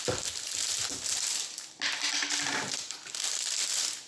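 Plastic bag crinkling and rustling as it is handled and pulled off a jar, with a sharp click about two seconds in.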